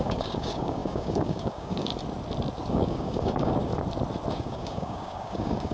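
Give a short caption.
Bicycle riding over an uneven lane.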